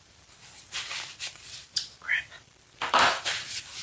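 A woman whispering under her breath, with a sharp click about two seconds in and a louder breathy burst about three seconds in.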